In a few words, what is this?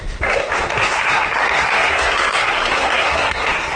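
audience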